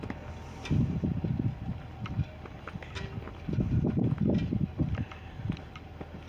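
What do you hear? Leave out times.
Footsteps and handling knocks from a handheld camera carried while walking on a gravel path: irregular low thuds, a few of them louder. A faint steady hum runs underneath.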